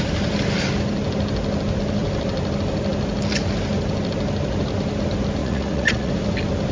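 Steady low hum of a car idling, heard from inside the cabin, with a brief rustle at the start and two small clicks partway through.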